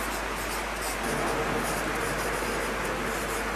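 Felt-tip marker writing on a whiteboard: faint, continuous strokes of the tip across the board.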